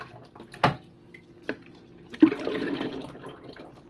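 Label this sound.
liquid pouring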